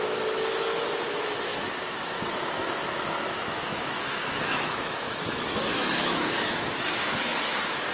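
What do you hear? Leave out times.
Wind and road noise from a moving scooter in traffic.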